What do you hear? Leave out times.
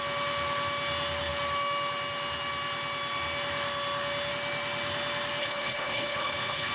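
CNC router spindle engraving 3 mm acrylic with a 6 mm end mill: a steady high whine over the hiss of the bit cutting, with a lower hum that comes and goes.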